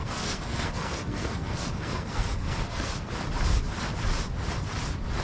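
Fly line being stripped in by hand through the rod guides, a quick, even series of short rubbing strokes as the fly is retrieved.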